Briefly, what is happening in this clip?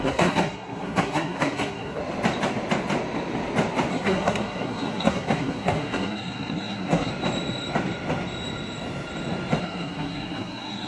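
MBTA Blue Line subway train (Siemens-built 0700-series cars) pulling into the station.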